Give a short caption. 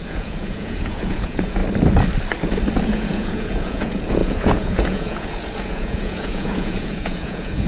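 Giant Trance mountain bike riding down a dirt trail: tyres rolling over dirt and leaf litter, with frequent sharp knocks and rattles from the bike over bumps, and wind rushing across the camera microphone.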